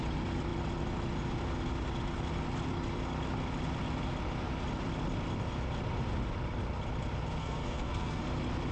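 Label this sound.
motorcycle engine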